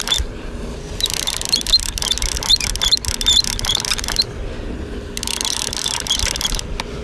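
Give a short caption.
Fishing reel being cranked in spurts.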